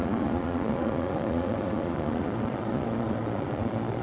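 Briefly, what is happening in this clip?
John Deere 1470 combine harvester running with a steady hum of engine and drives.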